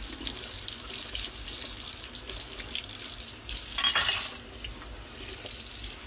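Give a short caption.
Faucet water running into a sink and splashing over a striped bass held under the stream, with small scraping clicks from a knife scaling the fish.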